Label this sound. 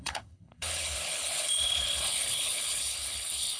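angle grinder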